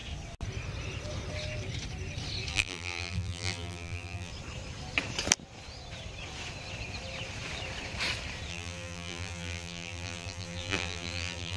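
Gourd flowers being picked by hand among the vine's large leaves: leaves rustling, with a few sharp clicks spread through. Faint birds chirp in the background.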